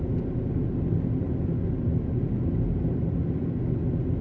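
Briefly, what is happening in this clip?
Steady low rumble of a car's engine and tyres on the road, heard from inside the cabin while driving slowly in traffic.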